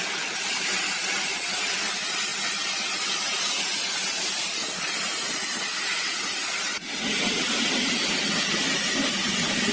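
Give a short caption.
Class B1A steam locomotive hissing steadily and loudly with escaping steam.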